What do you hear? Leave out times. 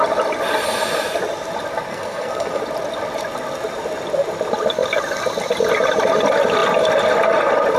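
A scuba diver's breathing through a regulator underwater, heard through the camera's underwater housing.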